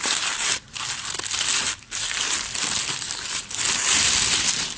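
Tissue paper crinkling and rustling as it is unfolded and pulled aside by hand, in bursts with two short pauses.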